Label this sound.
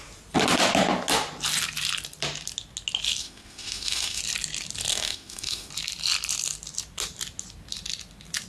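piping bag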